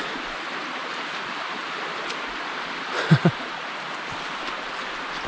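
Steady rush of a mountain brook running high after days of heavy rain, its water pouring down the rock. About three seconds in, a short, loud grunt-like vocal sound.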